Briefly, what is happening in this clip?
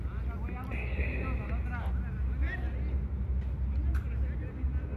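Players shouting and calling to each other across an open football pitch, heard from a distance.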